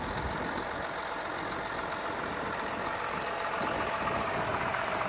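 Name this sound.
tractor engine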